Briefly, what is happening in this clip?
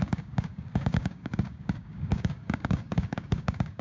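Fireworks display.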